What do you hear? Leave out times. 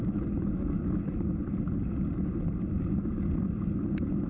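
Mountain bike rolling over a dirt and gravel track, heard as a low rumble with wind on the camera microphone and a few light rattling clicks.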